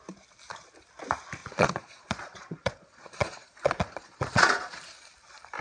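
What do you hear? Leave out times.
Cork harvesters' hatchets striking and prying the bark of cork oaks: a run of irregular sharp knocks and cracks.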